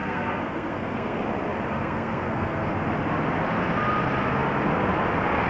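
Steady drone of construction machinery with an engine running, getting slowly a little louder.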